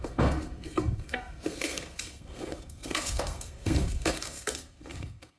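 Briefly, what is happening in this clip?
Hands squeezing and tearing apart thick sprinkle-covered slime, giving a dense run of sticky crackling and popping clicks.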